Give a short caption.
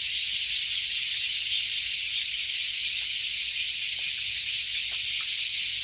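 Steady high-pitched chorus of summer insects, an unbroken hiss with a fine rapid pulse to it.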